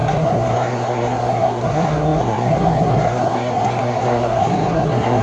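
Milling machine running steadily, a constant machine hum with a strong mid-pitched tone.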